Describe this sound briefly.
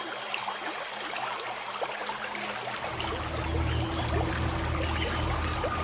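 Flowing river water, trickling and lapping with many small splashes.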